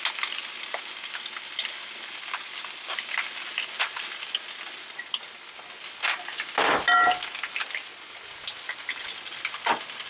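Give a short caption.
Cold rice and butter sizzling on the hot steel top of a Blackstone propane griddle, with small crackling pops.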